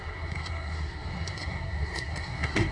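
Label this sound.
car door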